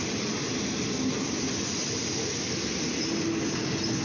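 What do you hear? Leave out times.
Diesel-hauled passenger train (Thai locomotive GEA 4545) drawing into a station.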